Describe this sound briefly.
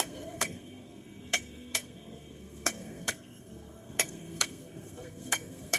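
Blacksmith's hammer striking hot metal on an anvil while drawing out the stock.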